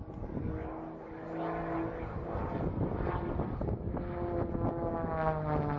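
Zivko Edge 540 aerobatic plane's six-cylinder Lycoming piston engine and propeller droning through aerobatic manoeuvres, the engine note shifting in pitch and rising toward the end.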